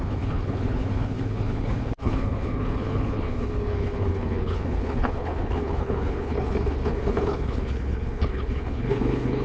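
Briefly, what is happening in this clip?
Adventure motorcycle's engine running under way, its revs rising and falling again and again, over steady noise.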